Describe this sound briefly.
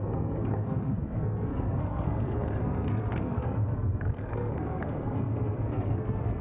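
Nanrobot electric scooter riding over pavement: continuous road and tyre noise with rattling clicks from the scooter, mixed with wind on the microphone.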